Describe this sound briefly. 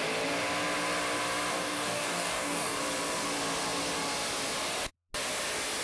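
Supercharged engine of a two-wheel-drive pulling truck idling with a steady low note while hooked to the sled.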